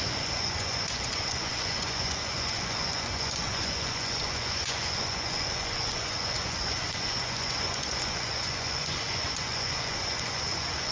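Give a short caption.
Campfire crackling with scattered sharp pops, over a steady high chorus of crickets and a hiss of rain.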